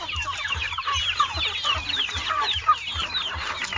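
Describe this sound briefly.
A flock of chickens clucking and chirping busily and without pause as they feed.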